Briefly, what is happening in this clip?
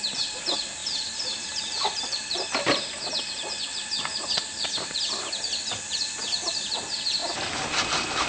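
Countryside ambience: a steady high-pitched drone with rapid high chirping and a few sharp knocks.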